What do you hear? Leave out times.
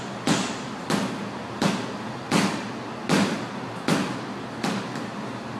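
Boxing gloves striking a chain-hung Life Fitness heavy bag.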